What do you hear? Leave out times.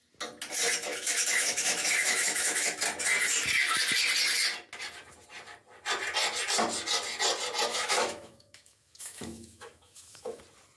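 A flat metal hand tool scraping hard over the inside of an automatic washing machine's outer tub, rasping in several long bouts of quick strokes with short pauses between.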